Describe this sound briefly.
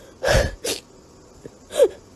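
A person's voice in about eight short bursts: some sharp, noisy blasts and some brief pitched exclamations that bend up and down.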